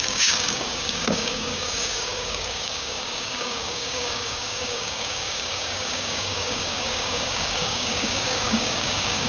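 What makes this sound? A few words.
spray bottle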